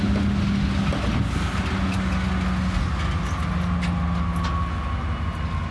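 TasRail TR-class diesel-electric locomotive running as it rolls slowly past and away, a steady low engine drone with a hum, easing slightly near the end, with a few sharp clicks from the wheels on the rails.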